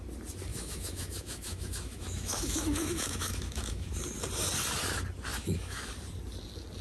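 A hand rubbing and scratching a Shiba Inu's belly fur, first in quick rhythmic strokes, then as soft rustling while the dog squirms on a fabric mat. A short soft thump comes near the end.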